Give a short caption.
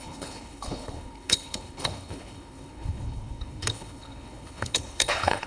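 Two adjustable wrenches clinking and scraping against each other and the steel nut as they are fitted and turned to tighten the bolt on a hydraulic control cable's sleeve.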